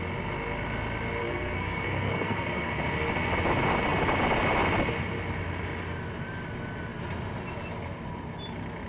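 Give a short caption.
Detroit Diesel Series 60 engine of an MCI D4000 coach, heard from inside the bus, idling steadily.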